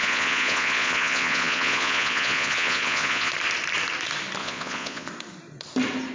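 Audience applause, dense clapping that dies away over a couple of seconds, followed by a single sharp knock near the end.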